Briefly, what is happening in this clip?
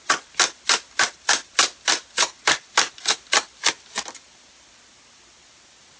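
Tarot deck being shuffled by hand.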